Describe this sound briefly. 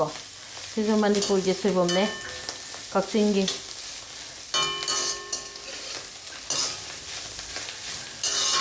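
A metal spatula stirs and scrapes a stir-fry of fermented bamboo shoot, dried fish and chillies around a wok while it sizzles in oil. In several spells the scraping strokes give a pitched squeak.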